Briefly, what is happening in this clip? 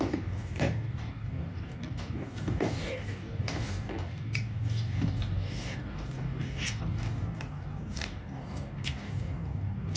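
Close-up chewing and mouth sounds of a person eating rice and chicken curry by hand, with scattered sharp clicks as fingers and food knock against a steel plate.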